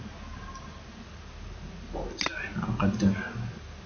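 A single sharp computer mouse click about two and a half seconds in, over quiet room tone.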